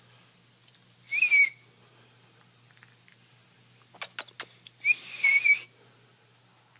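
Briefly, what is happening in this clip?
A person whistling to call a dog back.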